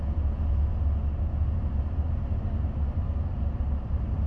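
Steady low rumble of tyre and engine noise heard inside a vehicle's cabin at motorway speed.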